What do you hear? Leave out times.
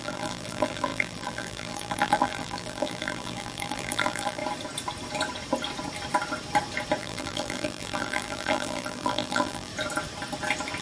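A thin stream of water running from a bathroom faucet into the sink basin, faint and steady, broken by many small irregular splashes and drips as a cat laps at the stream.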